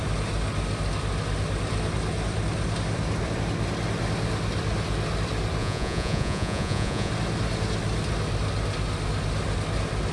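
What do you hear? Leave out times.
Tractor-driven thresher running under load while being fed mustard stalks: a loud, steady engine drone with a noisy threshing rush over it.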